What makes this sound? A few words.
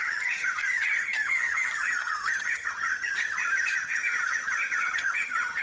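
birds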